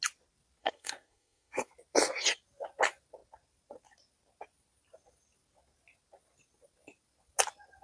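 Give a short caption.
Close-miked eating sounds of someone chewing spiced boiled eggs and rice by hand: wet chewing, lip smacks and sharp mouth clicks, coming irregularly.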